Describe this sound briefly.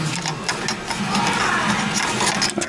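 Irregular clicks and light clatter of carbon-fibre quadcopter frame plates and a small screw and rubber dampener being handled and knocked together on a desk.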